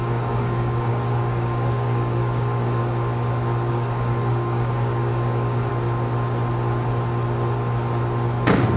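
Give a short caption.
A steady mechanical hum throughout.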